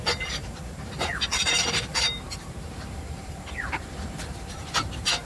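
Metal tools scraping and clicking against a steel motorcycle brake disc and a budget disc lock as the lock is pried at. A longer scrape comes about one and a half seconds in, and a couple of sharp knocks come near the end.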